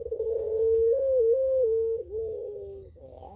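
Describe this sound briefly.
Puter pelung (ringneck dove) cooing over and over.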